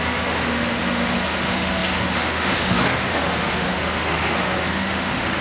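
Caterpillar 320B hydraulic excavator's diesel engine running steadily under load, with a hydraulic tone that shifts in pitch as the boom swings over to the dump truck. A single thump about three seconds in.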